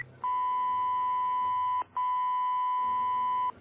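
Fire dispatch radio alert tone: a short higher beep, then a loud, steady single-pitch tone held for about a second and a half at a time, broken by brief gaps twice. It is the alerting that comes before a dispatcher announces a call.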